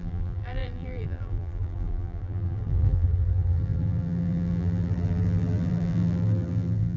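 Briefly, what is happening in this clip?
Straight-piped Cummins diesel engine of a Ram pickup heard from inside the cab, a low exhaust rumble throughout.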